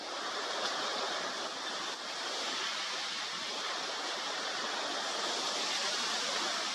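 A steady, even rushing hiss with no birdsong in it, starting right after a momentary dropout at the very beginning.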